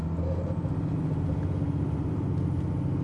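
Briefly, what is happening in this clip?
Detroit Diesel Series 60 diesel engine of an MCI D4000 coach bus running under way, heard from inside the cabin.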